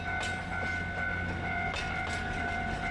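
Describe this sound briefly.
Alishan Forest Railway train running, heard from a passenger car: a low engine rumble that changes pitch a couple of times, wheels clicking over the rail joints, and a steady high squeal from the wheels.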